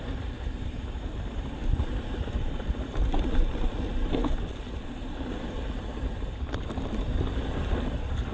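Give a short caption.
Mountain bike moving down a dirt trail: steady wind on the microphone and tyre rumble, with frequent rattles and clicks from the bike.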